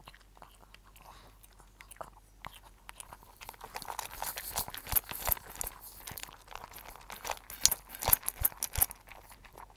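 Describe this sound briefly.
Shih Tzu licking up dry kibble from a stainless steel bowl, close-miked at the rim: the tongue laps and the pellets click and rattle against the metal in three bursts with quieter gaps between. The dog swallows the kibble whole without chewing, so there is no real crunching.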